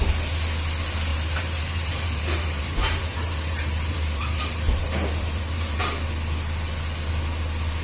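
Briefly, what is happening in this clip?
Gas wok burner and kitchen ventilation running with a steady low hum and a high hiss.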